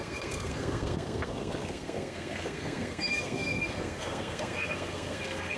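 Wind buffeting the microphone over a steady low rumble, with a few faint, short high-pitched squeaks about halfway through.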